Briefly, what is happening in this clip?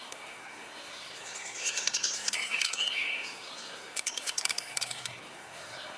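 Outdoor ambience of several birds chirping and calling over a steady hiss, with repeated bursts of rapid high-pitched trilling.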